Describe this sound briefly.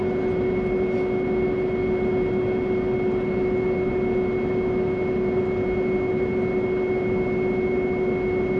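Steady noise inside an airliner's cabin while it taxis: the engines run at low power with a constant hum and a thin high whine, over the rushing hiss of the cabin air.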